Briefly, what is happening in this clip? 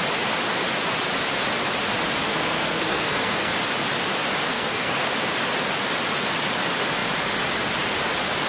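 Loud, steady hiss of noise that does not let up or change.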